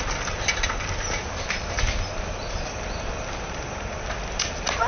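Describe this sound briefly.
Outdoor ambience: a steady low rumble with scattered faint clicks and ticks.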